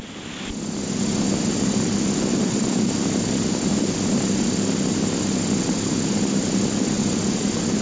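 Steady cockpit noise of a Cirrus SR22's six-cylinder piston engine, propeller and airflow, heard inside the cabin at reduced power on approach. The radio audio cuts off sharply just after the start, and the engine and wind noise fades up over about a second, then holds even, with a faint high steady tone above it.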